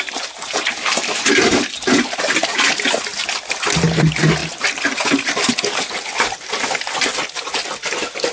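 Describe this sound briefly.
Black piglets eating wet feed from a trough: continuous slurping and chomping.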